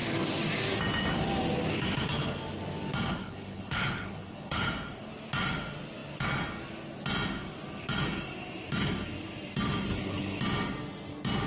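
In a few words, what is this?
hammer on anvil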